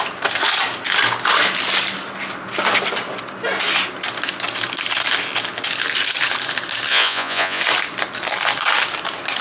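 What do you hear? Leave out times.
Foil-wrapped Triple Threads card packs crinkling and crackling as they are handled, slid out of their cardboard box and torn open.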